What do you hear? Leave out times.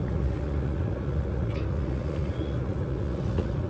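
Car interior noise while driving: a steady low rumble of engine and tyres on the road, heard from the back seat.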